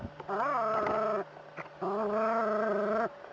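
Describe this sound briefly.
A small terrier barks again and again in long, drawn-out barks, alarm barking at a snake in the water.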